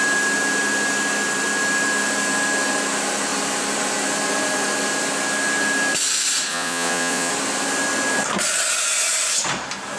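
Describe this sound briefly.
Matsuura RA1 CNC vertical machining center powered up and running, a steady whirring hiss with a thin high whine and a low hum from its pumps and fans.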